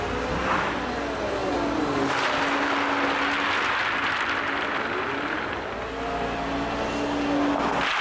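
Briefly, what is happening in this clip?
Liebherr LH60 material handler's diesel engine and hydraulics running, with tones that rise and fall as the machine works.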